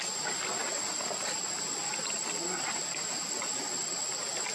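Insects in steady chorus, a high-pitched drone, with a sharp click just after the start and scattered fainter ticks.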